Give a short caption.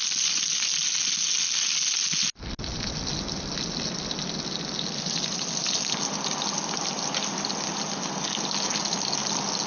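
Onion rings and a patty frying in a pan over a campfire: a loud, steady sizzle.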